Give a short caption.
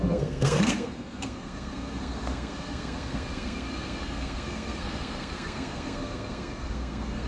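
Steady hum of boiler-room pumps.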